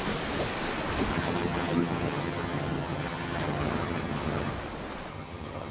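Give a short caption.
River rapids rushing and splashing around a kayak, with wind buffeting the microphone.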